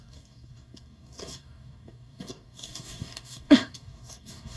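Hands working at a tightly taped package: faint rustling and scraping with small taps, and one sharp knock a little after three and a half seconds in.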